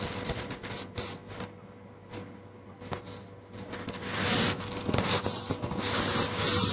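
Handling noise on a phone's microphone: skin and clothing rubbing and scraping against the phone as it is moved about. It comes in scattered scratchy bursts that are louder from about four seconds in.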